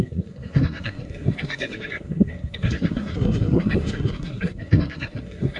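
African wild dogs calling in short bouts of high, fast twittering, several times, over a low, uneven rumbling noise.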